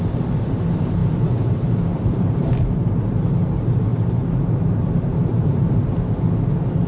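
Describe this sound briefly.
Steady low rumble of a car's tyres and engine cruising at expressway speed, heard inside the cabin, with a few faint ticks.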